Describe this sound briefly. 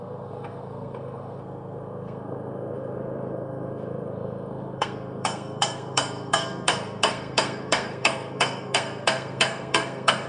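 Hammer blows driving a VW's front wheel hub out of its bearing.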